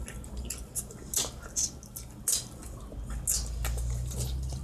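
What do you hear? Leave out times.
Close-up eating sounds: a person chewing, with about half a dozen sharp, wet mouth smacks spread through.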